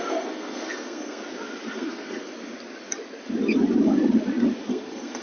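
Steady wash of surf on a breezy beach, with wind buffeting the microphone in a louder gust from about three seconds in that lasts a second and a half.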